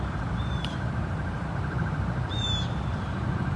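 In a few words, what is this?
common grackle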